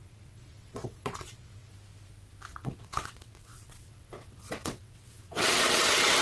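Hands handling paper booklets and box packaging: scattered page rustles and light knocks, with one louder rustle lasting about a second just past the middle.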